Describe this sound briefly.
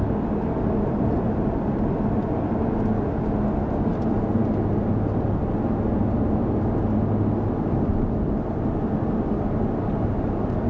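A 2014 Jaguar XKR's supercharged 5.0-litre V8, with tyre and road noise, heard inside the cabin while the car cruises at a steady engine speed.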